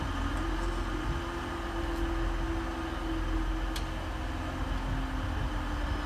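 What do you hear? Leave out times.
Low steady rumble of road vehicles waiting at a level crossing while the barriers lift.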